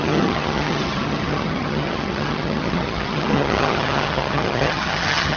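Wind buffeting the microphone over the rushing wash of surf on the shore: an uneven, gusting noise with a heavy low rumble and no distinct single event.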